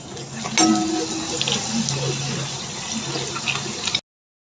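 A fuchka shell frying in hot oil in a metal wok: faint sizzling and crackling of the oil, with a sharp metallic clink of the spatula against the pan about half a second in. The sound drops out briefly near the end, then the sizzle comes back louder.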